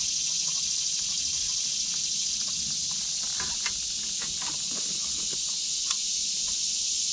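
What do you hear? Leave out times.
A chorus of summer insects making a steady, high-pitched drone, with a few faint clicks.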